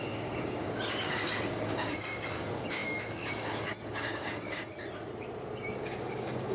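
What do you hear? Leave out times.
Shrill metal-on-metal squealing, several high tones wavering on and off, as the turntable swings the ACL 501 streamlined diesel locomotive around, over the steady low hum of the locomotive's diesel engines idling.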